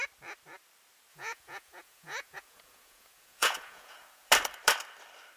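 A duck quacking in a run of short calls, then three shotgun shots: one about three seconds in, and two close together about a second later.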